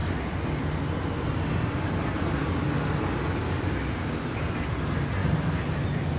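Steady low rumble of road traffic. Near the end a few short metallic clinks.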